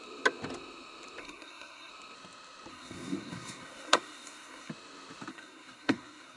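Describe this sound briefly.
Metal cargo storage drawer being worked by hand: four sharp clicks and knocks from its latch and handle, with two short rumbles of the drawer running on its slides.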